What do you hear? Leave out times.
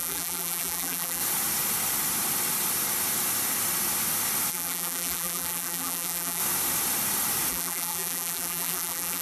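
Gas-fired powder spray-welding torch running steadily, a continuous hissing rush of flame and spraying metal powder, as a build-up coat goes onto a worn bearing journal on a turning motor shaft. A fume extractor runs under it.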